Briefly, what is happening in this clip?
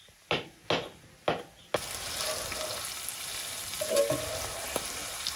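A knife cutting mushrooms on a wooden board, a few separate sharp chops.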